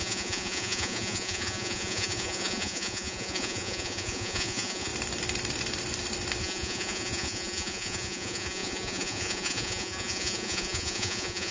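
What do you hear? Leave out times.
Flux-cored arc welding: the arc sizzles steadily and without a break as a vertical butt-joint bead is run.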